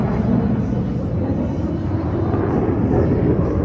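Jet aircraft engines running, a steady low rumble with no sharp changes.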